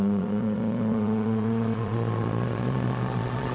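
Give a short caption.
BMW E46 330i ZHP's M54 3.0-litre inline-six, heard from inside the cabin. The revs fall away.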